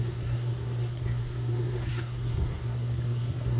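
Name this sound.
hum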